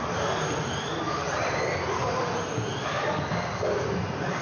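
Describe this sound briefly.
Several electric RC off-road buggies racing, their motors whining in overlapping glides that rise and fall in pitch as they accelerate and brake.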